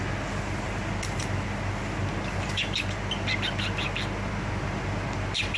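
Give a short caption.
Young kittens giving short, high-pitched squeaks and chirps.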